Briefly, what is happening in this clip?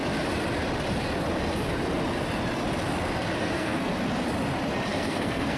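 CSX intermodal freight train passing at speed: a steady, loud rolling noise of steel wheels on rail as container-laden well cars go by.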